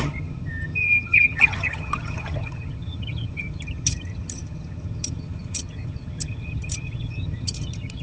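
Small metal parts of a miniature plow hitch clicking as they are fitted to a toy tractor by hand: a series of sharp, light clicks through the second half, over a steady low hum. A couple of short chirps sound early on.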